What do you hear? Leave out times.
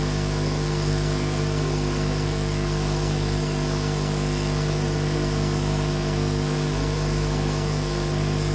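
Low, steady electrical mains hum with hiss, and a faint high wavering whine above it.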